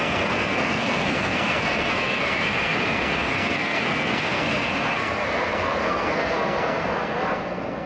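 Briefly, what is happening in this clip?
N700-series Shinkansen bullet train passing at speed.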